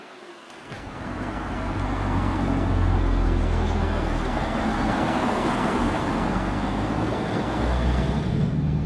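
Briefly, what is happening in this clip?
Sports car engines accelerating past.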